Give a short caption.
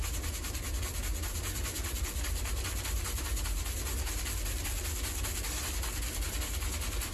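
Fingers vigorously scrubbing a shampoo-lathered head of hair: a continuous squishy, crackling rustle of foam worked through wet hair, with a constant low rumble underneath.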